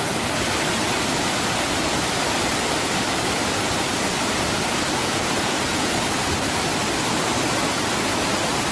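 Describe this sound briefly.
Rain-swollen, muddy river near flood level rushing over rocks.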